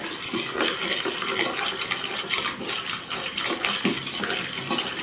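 A metal spoon stirring a watery glue-and-water mixture in a plastic bowl: continuous, irregular swishing of liquid and scraping of the spoon against the bowl.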